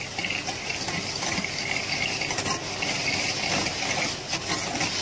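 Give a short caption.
Wire balloon whisk beating a runny mixture in a glass bowl.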